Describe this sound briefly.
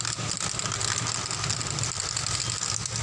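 Aerosol spray paint can spraying onto a car's alloy wheel.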